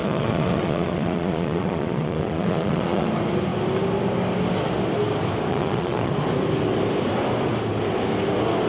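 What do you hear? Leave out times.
A pack of bomber-class dirt-track stock cars racing, their engines running hard in a loud, continuous din.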